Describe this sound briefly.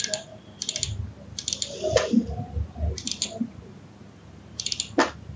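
Computer mouse and keyboard clicks in small scattered clusters while working in 3D modelling software.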